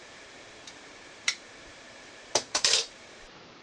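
Scotch tape being pulled off a small handheld dispenser and torn on its cutter: a couple of faint clicks, then a quick burst of clicking and rasping about two and a half seconds in, over a steady hiss.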